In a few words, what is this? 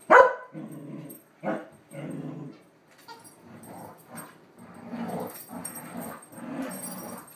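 dog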